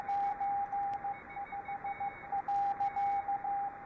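Morse code (CW) signal received on a software-defined radio: a single beeping tone keyed on and off in dots and dashes over steady receiver hiss.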